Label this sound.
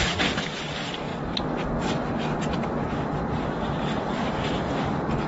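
rustling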